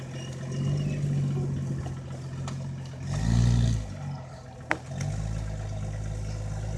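Lifted 1997 Jeep Grand Cherokee's engine pulling at low speed as the Jeep crawls up a rock face, with a short rev about three and a half seconds in and a single sharp knock about a second later.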